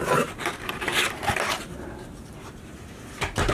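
Cardboard box flaps being pulled open by hand: a run of short scraping, rustling sounds in the first two seconds, then a louder thump near the end.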